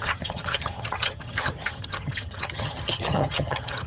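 Boston Terrier mother licking and chewing at a newborn puppy to clean it, a run of irregular wet smacks and clicks, with a louder bump about three seconds in.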